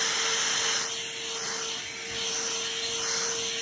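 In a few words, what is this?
handheld vacuum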